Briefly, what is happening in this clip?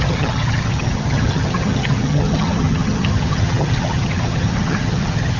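Outdoor trail ambience: an even hiss with many small irregular crackles and clicks over a steady low hum.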